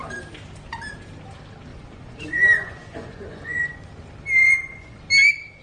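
Alexandrine parakeets giving short, loud whistled calls, one after another. Two faint ones come in the first second and four louder ones follow in the second half, each about half a second long.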